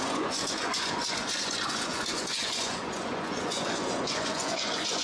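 Busy city street ambience: a steady rushing hiss with rapid crackling throughout and no single sound standing out.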